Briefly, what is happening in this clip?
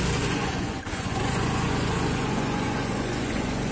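Motorcycle engine running steadily as the bike rides along a street at low speed.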